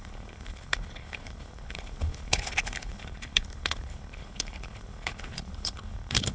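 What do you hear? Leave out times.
Scattered clicks, taps and plastic rattles of hands taking apart car dashboard trim and an instrument cluster.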